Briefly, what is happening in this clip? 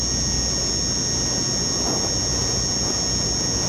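Radio-controlled aircraft's motor running steadily with a loud high-pitched whine, heard from the onboard camera along with wind rushing over the airframe.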